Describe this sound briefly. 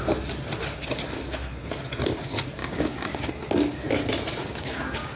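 Corrugated cardboard shipping box being opened by hand: flaps pulled back and the box handled, with rustling, scraping and a few sharp knocks.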